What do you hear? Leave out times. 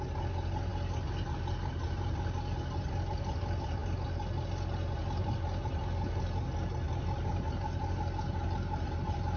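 MerCruiser 350 MAG V8 running out of the water on a flushing muzzle, drawing antifreeze through the cooling system for winter storage.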